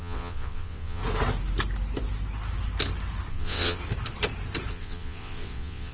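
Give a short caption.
Scattered metallic clicks and knocks as the lug hardware and screws of a main circuit breaker are handled and fitted.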